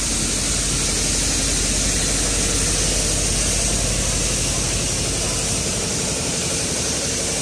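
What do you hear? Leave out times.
C38 class steam locomotive 3801 and its tender pulling slowly out, with a steady hiss of steam over a low rumble.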